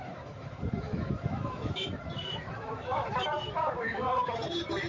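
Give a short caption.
Busy street traffic: motorbike horns give a few short toots over engine noise and the chatter of people close by.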